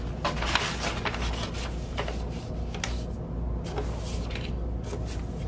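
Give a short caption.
Paper rustling and sliding as a vinyl LP's paper inner sleeve and gatefold cardboard jacket are handled on a desk, in uneven bursts with a few sharp taps and clicks. A steady low hum sits underneath.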